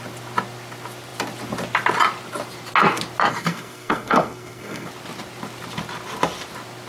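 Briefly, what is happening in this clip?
PC power and data cables being handled and routed behind a computer case's motherboard tray: rubbing of cable jackets with scattered clicks and knocks of plastic connectors against the case panel.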